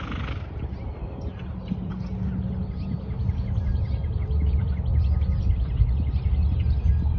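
A horse's hoofbeats on sand arena footing, growing louder from about halfway through as the horse comes closer.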